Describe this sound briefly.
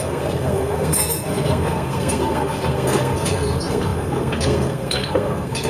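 Workshop machinery running steadily with a low hum and a held mid-pitched tone, with scattered metallic clicks and clinks.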